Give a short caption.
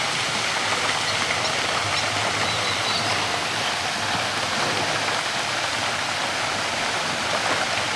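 Shallow stream pouring over a small waterfall: a steady, even rush of water.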